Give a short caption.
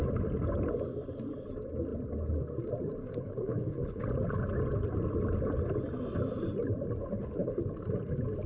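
Muffled underwater rumble and crackle picked up by a camera below the surface.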